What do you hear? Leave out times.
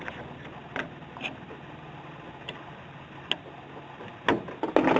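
Scattered light clicks and taps of fingers working the plastic retaining clip on a transmission cooling line fitting at the radiator, ending in a quick cluster of louder clicking and rattling.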